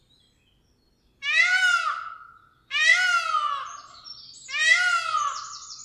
Sound effects > Animals
Peacock call
call, spooky